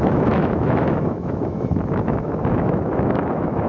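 Ash explosion from a volcanic crater vent: a loud, steady, deep rumble shot through with many small crackles, mixed with wind buffeting the microphone.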